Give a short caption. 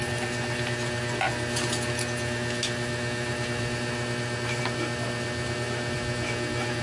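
Steady electrical mains hum, with a handful of sharp clicks and taps scattered through it.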